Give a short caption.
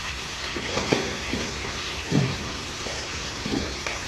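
Food sizzling in a wok on a portable gas stove.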